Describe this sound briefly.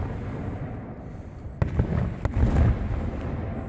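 Fireworks display.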